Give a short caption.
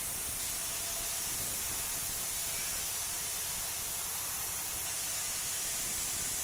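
Vertical band saw running and ripping dry sengon (albizia) boards: a loud, steady, high-pitched noise with a faint steady hum underneath.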